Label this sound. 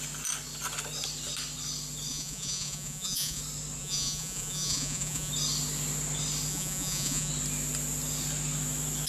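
scriber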